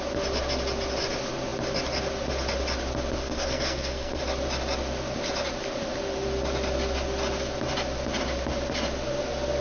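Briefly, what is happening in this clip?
Soft-lead pencil writing on paper: quiet scratching strokes with frequent small ticks as the lead meets the page.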